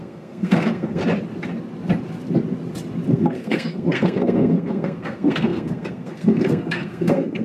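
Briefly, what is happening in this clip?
John Deere excavator's diesel engine running steadily under hydraulic load, with repeated knocks and clatter as the grapple thumb grabs and lifts wooden railroad ties out of the gondola.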